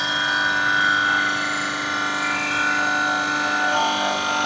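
Steady mechanical whine of a propeller test rig, the oil pump driving a Junkers VS-11 propeller hub so that an original blade slowly turns in pitch. The whine holds several steady tones, which shift about three and a half seconds in and again about a second later.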